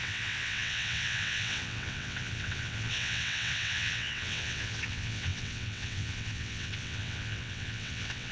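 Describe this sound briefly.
Steady wind rushing over the camera's microphone while descending under an open parachute canopy.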